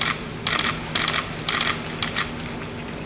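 Footsteps of hard-soled shoes on a stone floor: crisp clicks about two a second, over a faint steady hum.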